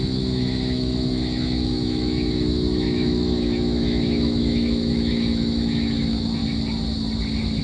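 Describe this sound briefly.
Dusk insect chorus of crickets: a steady high buzz with a regular pulsing chirp underneath.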